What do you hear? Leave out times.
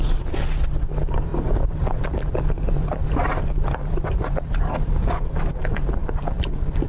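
Close-miked eating of a soft chocolate cream dessert: a spoon scraping and digging into the cream, and wet mouth sounds of taking and chewing the bites, as many short irregular clicks and smacks. A steady low hum runs underneath throughout.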